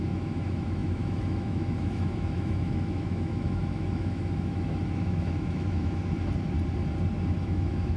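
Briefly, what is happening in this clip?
Cabin noise inside a Boeing 747-400 taxiing on the ground: a steady low rumble from the engines and airflow, with a constant whine.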